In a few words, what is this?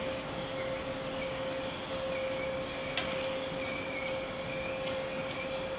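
concrete column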